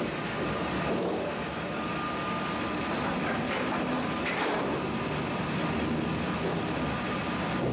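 Mebor HTZ 1200 PLUS horizontal band sawmill running: a loud, steady mechanical noise with a faint high tone running through it and a few knocks.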